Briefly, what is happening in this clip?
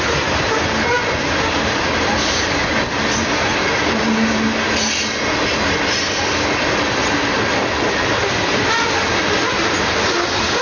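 Steel-wheeled coal hopper cars of a long freight train rolling past, a steady rumble and clatter of wheels on the rails.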